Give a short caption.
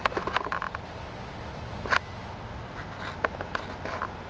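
Scattered sharp knocks and clicks as someone climbs onto a parked crawler bulldozer and settles into its seat, over a steady low rumble.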